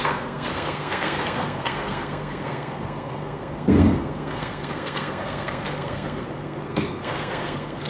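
Paper sticker packet and stickers being handled, with scattered rustling and crinkling. One dull thump about three and a half seconds in is much the loudest sound.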